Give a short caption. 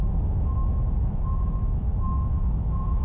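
Sputnik 1's radio signal.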